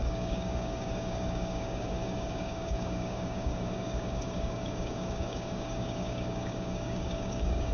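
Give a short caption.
Bubbling and trickling water from an aquarium's air-driven sponge filter, its lift tube breaking bubbles at the surface, over a steady low hum.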